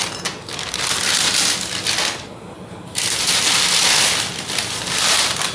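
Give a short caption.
Baking paper crinkling and rustling as crisp baked cookies are tipped off it, with light clicks of the cookies dropping onto a plate. The sound comes in several crackly bursts with short quiet gaps between them.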